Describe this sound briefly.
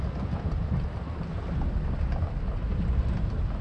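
Steady low rumble of a moving vehicle's engine and road noise, with no distinct events.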